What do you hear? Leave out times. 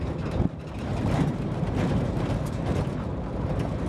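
Engine and road noise inside the cab of a 1970s Ford pickup truck as it is driven: a steady low rumble.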